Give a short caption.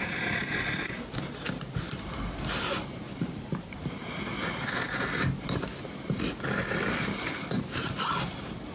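A small carving gouge cutting into wood by hand: quiet, short slicing and scraping strokes one after another, with an occasional click, as chips are pared out around a low-relief design.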